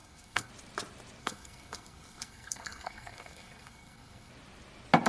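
Footsteps on a hard floor, about two a second, then hot water poured from a porcelain teapot with a soft trickle. Two loud knocks close together near the end.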